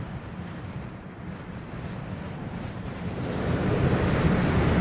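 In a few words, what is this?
surf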